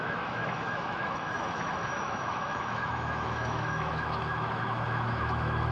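Emergency vehicle siren wailing, held at one steady high pitch, over street noise. A low drone comes in about halfway through.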